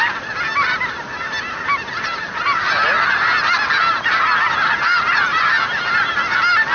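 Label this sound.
snow goose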